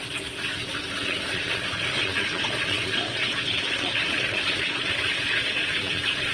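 Rohu fish pieces deep-frying in hot oil in an iron pan, a steady sizzle, while being turned over with a metal spatula.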